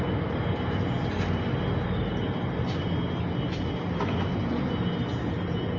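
Steady machine hum and rumble with a few faint clicks.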